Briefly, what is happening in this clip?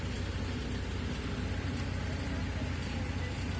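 Bobcat 753 skid steer's engine idling steadily.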